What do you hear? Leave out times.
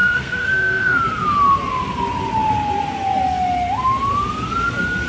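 Emergency vehicle siren in a slow wail. The pitch climbs.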